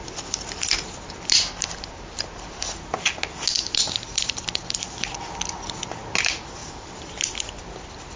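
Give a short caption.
LEGO plastic bricks handled and pressed together close to the microphone: irregular sharp clicks and snaps with short scraping rustles between them.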